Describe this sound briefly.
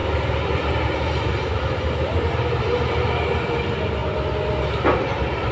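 Distant diesel engines of a Kobelco excavator and a crawler bulldozer at work, a steady low drone. Three sharp metallic clanks stand out.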